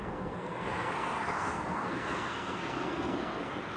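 A car passing on the road, its tyre and engine noise swelling about a second in and easing off, over a steady rush of wind.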